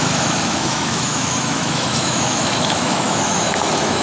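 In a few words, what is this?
vehicle engine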